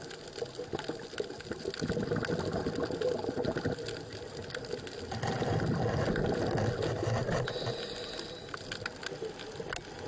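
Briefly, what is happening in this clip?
Underwater sound of a scuba diver's breathing.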